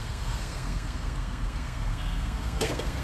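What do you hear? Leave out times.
Steady low vehicle rumble, with a couple of sharp clicks from the plastic and metal steering-wheel parts being handled.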